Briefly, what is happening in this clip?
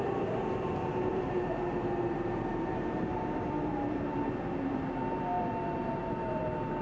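Tokyo Metro 03 series train heard from inside the car: steady rolling noise of the wheels on the rails.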